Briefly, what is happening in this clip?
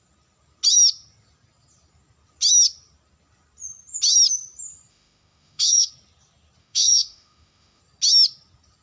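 Brown-throated sunbird calling.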